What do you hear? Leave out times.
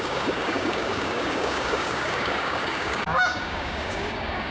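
Canada geese honking.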